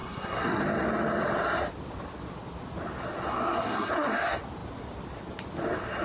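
A person breathing audibly: three breaths out, each a second or more long, about half a second in, in the middle, and near the end, the middle one ending with a brief voiced edge.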